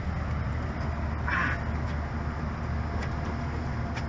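Steady low hum of a police patrol car idling, heard from its rear seat, with a brief rustle about one and a half seconds in.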